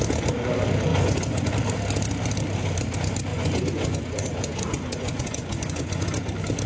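Rolls-Royce Griffon Mk58 36.7-litre V12 aero engine running steadily just after a cold start, driving its contra-rotating propellers.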